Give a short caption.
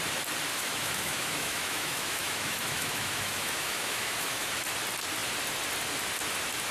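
Steady rainfall, a dense hiss of drops with individual drops pattering close by. Low rumbles of distant thunder come and go underneath.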